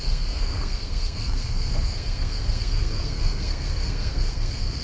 (binaural recording)
crickets make some serious sounds in Rome. As if they were rubbing two coarse metal files against each other. The closest one gets silent for a while, making room for roaring motorbikes, street noise and an approaching ambulance.